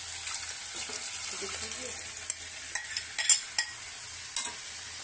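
Boiled chana dal going into a hot metal kadhai of spinach masala, which sizzles steadily. A metal spoon clinks and scrapes against the pan several times in the second half.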